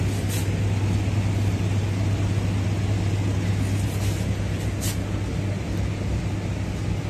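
Steady low hum and background noise of a large shop interior, with a few faint high clicks.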